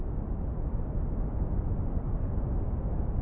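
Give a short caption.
Churning sea surf.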